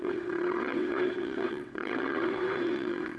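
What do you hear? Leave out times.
A dirt bike's engine heard from a camera mounted on the bike, revving up and dropping off again and again as the throttle is opened and closed. Rattling and scraping from the rough track run underneath it.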